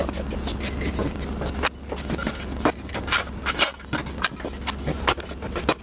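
Irregular clinks and knocks of metal hardware being handled as the fence is fitted onto a Cutech 8-inch benchtop jointer, with small parts and hex keys set down on a wooden bench, over a steady low hum.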